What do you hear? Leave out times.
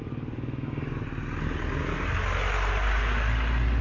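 Motorcycle engine of a tricycle running steadily close by.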